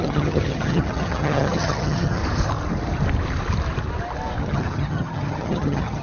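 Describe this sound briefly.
Wind buffeting the action camera's microphone over water sloshing as people wade into a warm outdoor pool, with faint voices of other bathers.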